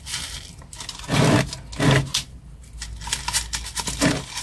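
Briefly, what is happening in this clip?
Masato (decomposed granite grit) poured from a plastic scoop onto potting soil, the small stones sliding and clicking in short, irregular trickles.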